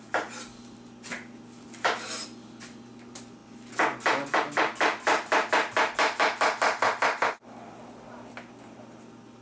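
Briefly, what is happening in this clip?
A kitchen knife cutting a green honeydew melon on a wooden cutting board: scattered knocks of the blade against the board as the rind is trimmed.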